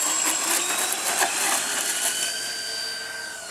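Twin motors and propellers of an RC B-26 model bomber winding up and running at high power on a takeoff run, a steady high whine. The pitch dips a little near the end, with a few brief crackles in the first half.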